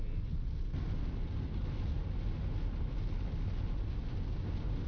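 Steady low road rumble of a Tata Nexon driving, joined about a second in by a broad hiss of rain and tyres on a wet road.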